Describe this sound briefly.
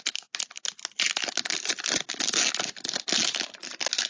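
Plastic wrapper of a basketball trading-card pack being torn open and crinkled, in two long crackling stretches with a short pause between.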